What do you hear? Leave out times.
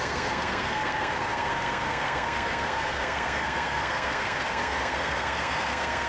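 Heavy diesel truck engine idling steadily, a low even rumble with a thin high whine held on top.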